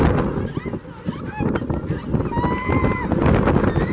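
Riders on a swinging fairground ride screaming and shouting, with rushing wind on the microphone strongest in the first second; one long, held scream comes about two and a half seconds in.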